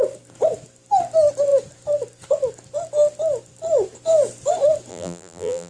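A girl's voice humming a quick run of short notes, each one sliding down in pitch, about two or three a second.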